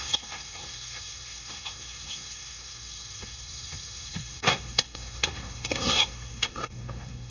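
Chopped onion, garlic, ginger and green chili sizzling steadily in hot olive oil in an aluminium pressure cooker, while a steel spoon stirs them; in the last few seconds the spoon scrapes and knocks against the pot several times in quick succession.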